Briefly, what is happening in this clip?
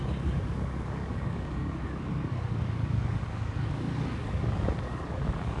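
Road vehicles running on a street: a low, steady engine rumble.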